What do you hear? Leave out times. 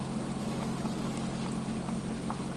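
EF63 electric locomotive moving slowly.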